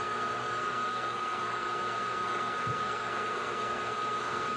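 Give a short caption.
Milling machine spindle running with a steady whine while drilling a hole in an aluminium block.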